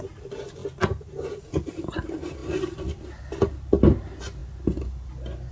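Play-Doh pieces set down and moved about on a wooden tabletop: a series of light knocks and taps, the loudest about three and a half seconds in, with soft rubbing between.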